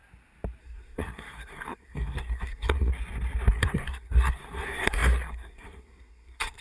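Rushing, rumbling wind on an action camera's microphone with rattling knocks and clicks as the camera is moved about, from about a second in until about five and a half seconds in. A few short clicks near the end.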